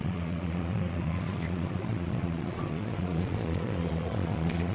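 Steady low rumble of road traffic with wind buffeting the microphone.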